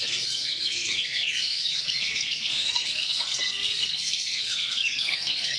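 Many oriental magpie-robins singing at once in a contest, a dense, unbroken chorus of quick overlapping whistles and chirps.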